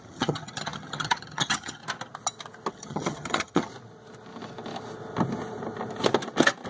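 Scattered clicks, taps and rustling of hands and a power cord while an electric pressure cooker's plug is pushed into a wall outlet.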